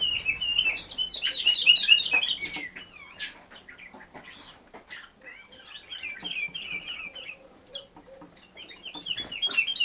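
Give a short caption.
Small songbird singing.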